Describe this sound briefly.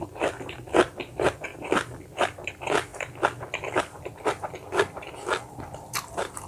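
Close-up crunching and chewing of raw cucumber, many crisp crunches in an uneven rhythm.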